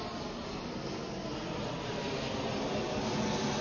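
Aircraft passing overhead at night, a steady engine roar that grows slightly louder.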